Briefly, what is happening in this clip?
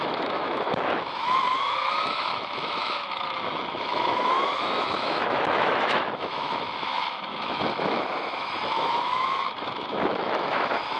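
Whine of a radio-controlled car's electric motor and gears, heard from a camera mounted on the car (a modified Tamiya M-05 chassis), over a steady hiss of the small tyres on asphalt.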